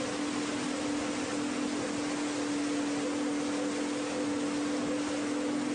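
Boat engine running at a steady cruise, heard aboard: a constant low drone under a steady hiss of water and wind.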